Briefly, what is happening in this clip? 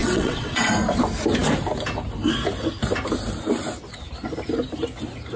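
A dairy cow held in a steel head bail while a calcium bolus applicator is worked into its mouth.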